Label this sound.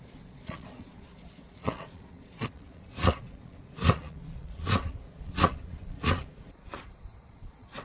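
cooking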